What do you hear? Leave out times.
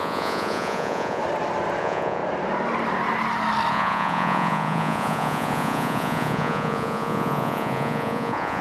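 Performance car engines, a Ford Mustang and a Chevrolet Corvette among them, revving and accelerating past one after another, the pitch climbing and dropping through the gears.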